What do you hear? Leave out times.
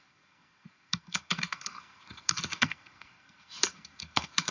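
Keystrokes on a computer keyboard, typed in irregular bursts with short pauses between them.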